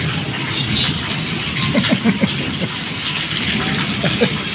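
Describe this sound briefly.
Heavy rain pouring steadily onto a wet concrete courtyard and a person bathing in it.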